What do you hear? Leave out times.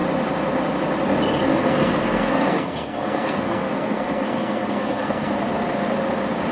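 Inside a 1996 Scania CN113ALB city bus moving slowly in traffic: the diesel engine and drivetrain run steadily with a faint whine.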